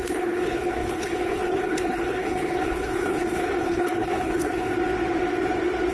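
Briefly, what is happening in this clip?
Steady pitched whir from the cooling fans of a running fiber laser marking machine, with a few faint ticks as a hex key works the laser head's mounting screws.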